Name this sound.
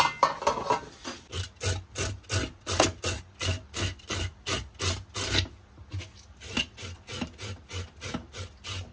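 water tap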